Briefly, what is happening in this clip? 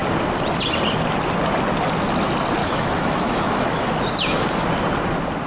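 Rushing river rapids, a steady noise of churning water, with songbirds chirping over it: a few quick sweeping chirps and a short high trill.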